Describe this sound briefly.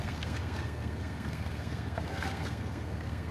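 Steady low rumble of an idling boat engine, with a couple of faint splashes from the water.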